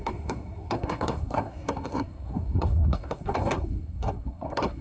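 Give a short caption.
Adjustable wrench clicking and knocking on a still-tight dash screw of a garden tractor, turned a little at a time: irregular sharp clicks throughout.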